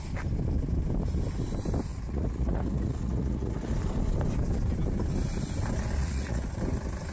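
Steady low engine rumble of a motor vehicle or vessel, with wind gusting on the microphone.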